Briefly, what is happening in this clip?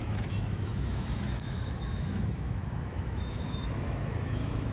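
Steady low rumble of running vehicles.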